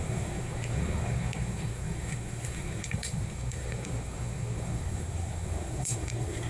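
Small plastic Bluetooth remote shutter handled in the fingers, with faint handling clicks, a sharp click about two and a half seconds in and a louder sharp click near the end as its button is pressed.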